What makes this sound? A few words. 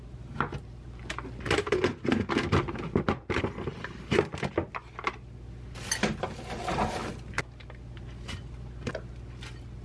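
knife chopping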